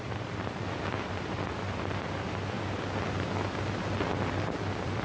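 Surface noise of an old film soundtrack: a steady hiss with scattered faint crackles and a low hum.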